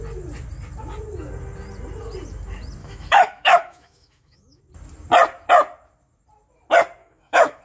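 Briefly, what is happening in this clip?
Young Shiba dog barking to demand food.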